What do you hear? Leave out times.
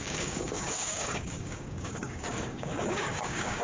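Plastic packaging rustling and crinkling as a diamond painting kit is handled and opened.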